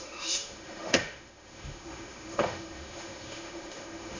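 A metal spoon scooping cooked macaroni from one stainless steel pot into another, knocking sharply on the pots a few times, with a brief scrape between the knocks. A steady low hum runs underneath.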